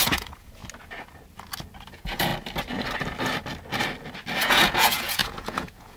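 Scraping and rubbing on cardboard as a hand and kittens shuffle about in a box, in a few noisy bursts with the loudest right at the start.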